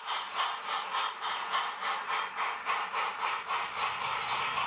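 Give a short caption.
Sound-equipped HO-scale MTH Erie Triplex model steam locomotive playing rapid, steady exhaust chuffing with hiss through its onboard speaker.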